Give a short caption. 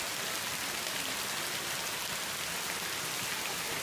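Steady rain falling on stone paving and leaves, an even hiss throughout.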